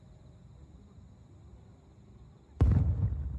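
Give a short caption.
Aerial fireworks shells bursting.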